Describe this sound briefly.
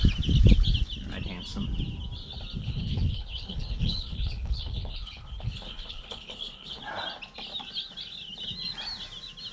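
A brooder full of chicks peeping nonstop, a dense chorus of short, high, rapid peeps.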